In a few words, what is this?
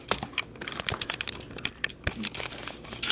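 packaging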